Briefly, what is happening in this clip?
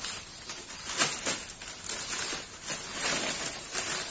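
Dry alang-alang (cogon) grass and a clear plastic bag rustling and crackling irregularly as the grass is handled and packed into the bag.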